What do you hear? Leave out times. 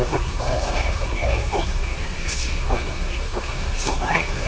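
Ring-necked pheasants giving soft, short clucking calls, repeated in small clusters, over a steady low rumble, with a faint thin high note repeating in the background.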